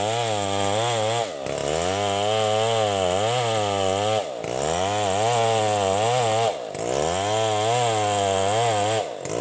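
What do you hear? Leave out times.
Old two-stroke chainsaw running at high revs and cutting through a log.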